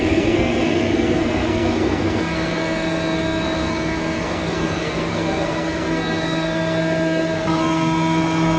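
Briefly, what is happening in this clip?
Steady machine hum with several held tones from a powered-up Johnford TC-35 CNC lathe.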